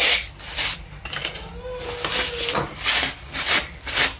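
Tissue paper rubbed and scraped along dry cinnamon bark sticks in a run of short, uneven strokes, wiping dust and dirt off the bark.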